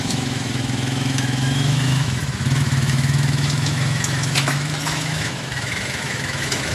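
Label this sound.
vehicle engine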